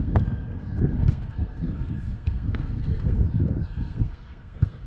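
Beach volleyball rally: a handful of sharp slaps of hands and forearms on the ball, most of them in the first second and a half and one near the end, with feet shuffling in sand. Under them is a low rumble that fades about four seconds in.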